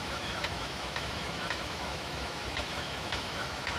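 Wood fire crackling under a frying pan: a steady hiss with six sharp pops, in two runs of three about half a second apart.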